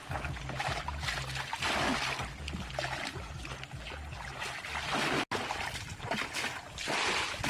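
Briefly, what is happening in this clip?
A plastic bucket bailing muddy water out of a shallow ditch.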